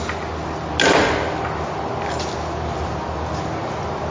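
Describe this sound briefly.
Metal bridle hardware, the bit and buckles, clinking and jingling as a bridle is put on a horse: a few short, sharp jingles.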